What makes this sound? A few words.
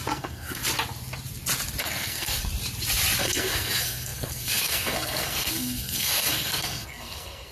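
handling noise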